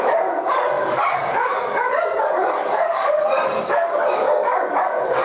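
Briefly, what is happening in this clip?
Many kenneled shelter dogs barking, yelping and howling at once, a loud, continuous din of overlapping calls.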